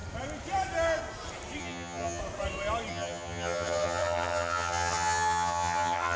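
Indistinct voices of people talking in a sports hall. In the second half, several voices call out in long, drawn-out cries that grow louder toward the end.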